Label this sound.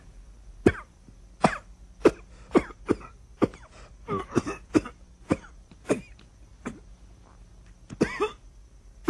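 cough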